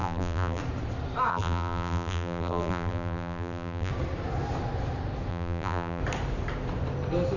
Universidad de Medellín, Medellín, Antioquia, Colombia - Ambiente zona de ping pong Coliseo UdeM
Descripción: Coliseo de la Universidad de Medellín (Zona de Ping Pong).
Sonido tónico: pelotas de Ping Pong, gente hablando y saltando, vehículos transitando.
Señal sonora: silbato, pitos de vehículos.
Técnica: Grabación con Zoom H6 y micrófono XY
Grupo: Luis Miguel Cartagena, María Alejandra Flórez Espinosa, María Alejandra Giraldo Pareja, Santiago Madera Villegas y Mariantonia Mejía Restrepo.